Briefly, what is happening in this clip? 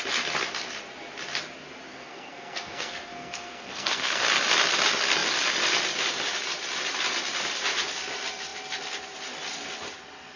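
Dyson Ball Multi Floor 2 upright vacuum running over carpet and sucking up small pieces of cardboard, with loud bursts of crunching and rattling each time it pulls in debris.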